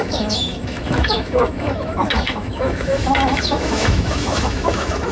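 Pahari desi (Bangladeshi hill native) hens clucking and giving short calls in their pen, with a couple of sharp clicks about two and three seconds in.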